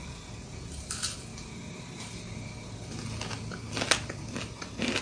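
A crispy paruppu vadai (chana dal fritter) being bitten into and chewed, with several scattered crunches, the loudest a little after the midpoint.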